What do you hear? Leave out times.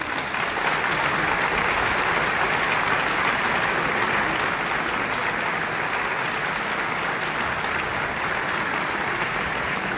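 Large concert-hall audience applauding.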